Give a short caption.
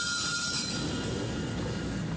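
Norfolk Southern freight train rolling past.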